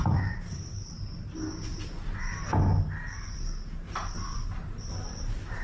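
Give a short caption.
Several wooden knocks as the carved wooden bull heads and their wooden rail are pushed and set against the wall.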